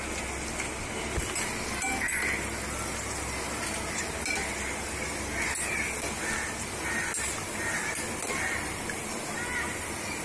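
Hot oil sizzling steadily as fried potato pakoras are lifted out with a wire-mesh skimmer and a slotted steel spoon. The metal tools clink sharply against the pan several times.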